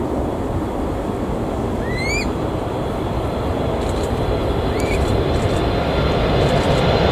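Boeing 747-8F's four GEnx turbofan engines on final approach, a steady rumble that slowly grows louder as the jet nears. A bird gives a short rising whistled call twice, about three seconds apart.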